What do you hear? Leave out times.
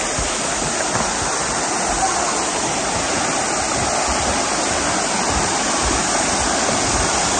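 Rushing river water: a steady wash of noise that grows slowly louder.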